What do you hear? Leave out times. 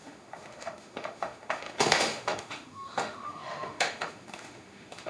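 Small clicks, taps and knocks of hands handling a Top RC Lightning 1500 RC glider on a workbench: the wing being seated on the fuselage.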